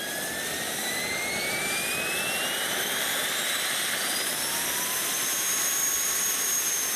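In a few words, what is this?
jet engine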